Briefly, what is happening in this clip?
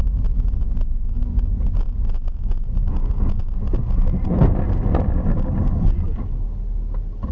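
Vehicle road noise.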